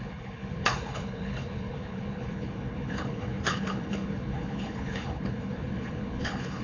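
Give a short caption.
Metal cooking utensil clinking and scraping against a frying pan while vegetables are stirred.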